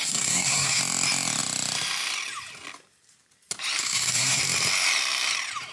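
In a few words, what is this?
rotary hammer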